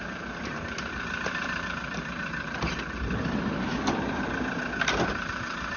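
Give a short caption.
Toyota Hiace's 3-litre turbo diesel engine idling steadily.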